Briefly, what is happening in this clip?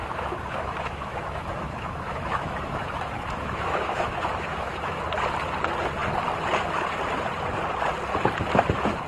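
Lake water washing and splashing against a moving sailboat's hull close to the microphone: a steady rush with frequent small, irregular splashes.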